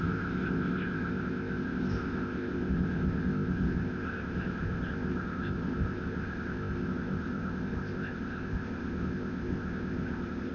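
Steady flight-deck noise of a Gulfstream G550 business jet in flight: an even rush and hum with a constant low tone, unchanging throughout.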